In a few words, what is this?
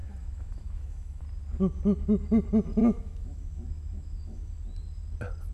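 human voice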